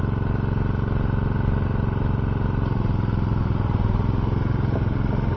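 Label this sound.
lawn tractor engine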